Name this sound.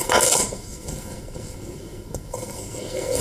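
knife chopping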